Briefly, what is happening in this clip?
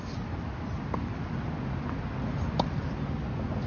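Tennis rally on an outdoor hard court: sharp pops of the ball coming off the rackets, four clear ones over the stretch, with fainter ticks of bounces between, over a steady low rumble of background noise.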